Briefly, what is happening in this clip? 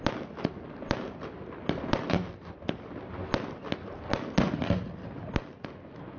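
Fireworks display.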